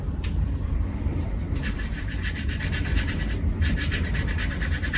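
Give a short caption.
Large watercolour brush scrubbing dark paint onto watercolour paper in rapid, rhythmic strokes. It comes in two spells.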